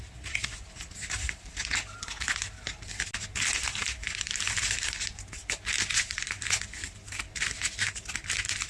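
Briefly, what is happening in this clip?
Wrapped tea bag sachets and plastic packaging crinkling and rustling as hands shuffle through them, with many irregular sharp crackles.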